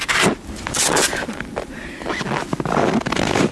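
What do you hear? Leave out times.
Snow being scraped and knocked off a tent cover with a long wooden pole.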